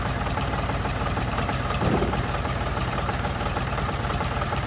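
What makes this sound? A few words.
tractor engine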